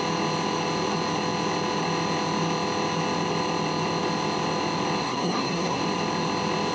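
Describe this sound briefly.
Steady, even hum with several steady tones over a light hiss, from reef aquarium pumps and equipment running.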